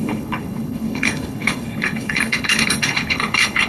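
Small metal clicks and taps of a screwdriver and router parts being handled as a Katsu router's plunge base is unscrewed and taken apart. The clicks come more often in the second half, over a faint steady low hum.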